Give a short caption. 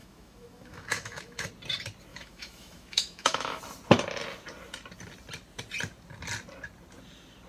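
Small clicks, taps and scrapes of a G1 Optimus Prime toy's plastic cab parts being handled and folded on a wooden tabletop.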